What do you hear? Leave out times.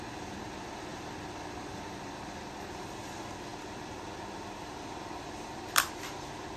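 Somogyi Home FKF 59201 wall-mounted fan heater's fan running with a steady rush of air.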